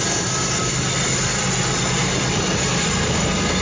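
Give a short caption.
A GE AC4400CW diesel locomotive working as a distributed power unit passes, its engine running with a steady low drone over the rumble and hiss of freight-car wheels on the rails.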